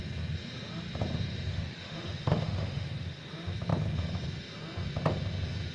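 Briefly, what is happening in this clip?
Audi RS4 B9's 2.9-litre twin-turbo V6, fitted with TTE720 hybrid turbochargers, pulling at full throttle on a chassis dyno.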